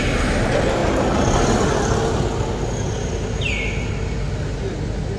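A vehicle passing on the road, its noise swelling to a peak about one and a half seconds in and then fading away. A few short, high calls, each dropping in pitch, sound over it: one at the start and several in the last half.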